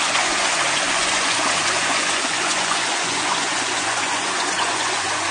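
Mountain stream flowing steadily, a constant rush and trickle of water.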